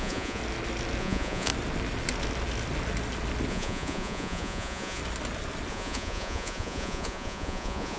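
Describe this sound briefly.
A scooter ride along a city street, with the steady low rumble of wheels on pavement and wind, and car traffic passing.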